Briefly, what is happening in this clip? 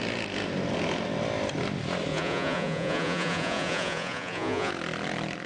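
Dirt bike engines running as the bikes ride past, revving.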